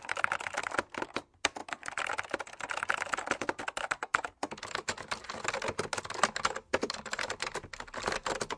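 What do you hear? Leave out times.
Typing on a computer keyboard: a fast, irregular clatter of keystrokes with a couple of brief pauses.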